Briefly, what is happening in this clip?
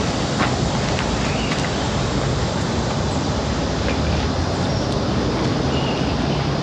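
Woodland ambience: a steady rushing of wind, with a few short bird chirps and several sharp clicks scattered through it.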